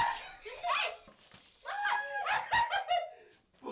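People laughing and exclaiming in a small tiled bathroom, in several loud bursts with short gaps, along with a few short knocks.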